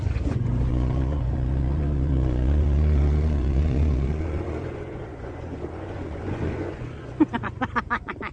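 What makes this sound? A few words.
motorcycle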